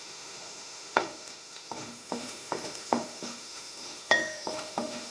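A tadka of garlic cloves, dried red chilli and urad dal sizzling in oil in a metal pan, with a spatula stirring and knocking against the pan. Each knock rings briefly, and the two sharpest come about a second in and about four seconds in.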